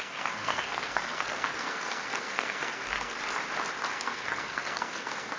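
Audience applauding: dense, steady clapping that starts at once and keeps an even level throughout.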